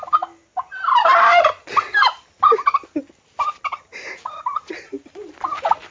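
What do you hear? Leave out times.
Domestic tom turkey gobbling.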